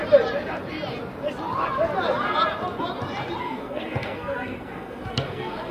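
Several voices calling and shouting at once during a youth football match, some high-pitched like children's, with no clear words. A short sharp knock sounds about five seconds in.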